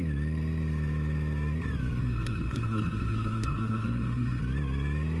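Motorcycle engine running under way, heard from the rider's seat. Its pitch falls sharply about one and a half seconds in and holds steady, then rises as the bike accelerates and drops sharply again near the end.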